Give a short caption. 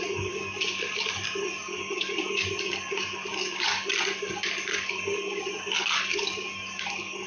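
Crisp rustling and crackling of cabbage leaves being pulled apart and peeled off a large cabbage head by hand, in many short irregular crackles over a steady background noise.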